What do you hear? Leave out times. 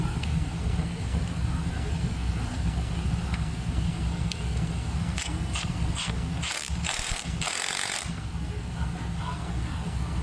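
Steady low machinery drone.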